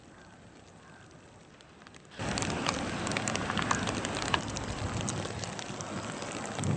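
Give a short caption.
Rain falling on a lake, with many sharp ticks of drops close to the microphone.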